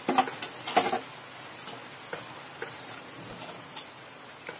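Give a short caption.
Molten lead from scrap car batteries hissing and crackling in a stainless pot over a gas burner.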